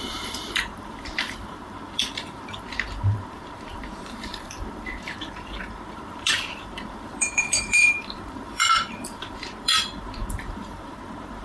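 Light clinks and taps of tableware being handled: a spoon, ceramic plate and mug. They come scattered at first, with a cluster of louder clinks from about six to ten seconds in.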